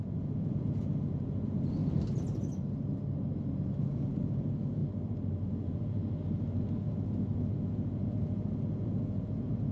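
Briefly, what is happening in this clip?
Van Hool NewA360 bus running at cruising speed, heard from inside the passenger cabin: a steady engine and tyre rumble.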